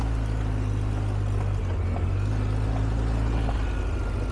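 ATV engine running steadily while riding along a dirt trail, its engine note changing slightly about two seconds in.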